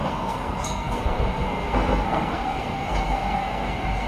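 Stockholm metro train running, heard from inside the passenger car: steady rumble of wheels on rail with a motor whine that slowly falls in pitch and a few faint clicks and rattles.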